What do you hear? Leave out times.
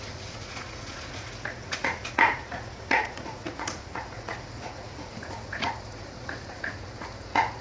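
Sliced onions, green chillies and whole spices sizzling and bubbling in a frying pan on a gas burner.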